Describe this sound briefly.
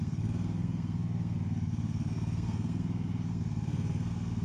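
Small engine of a self-propelled implement carrier idling steadily.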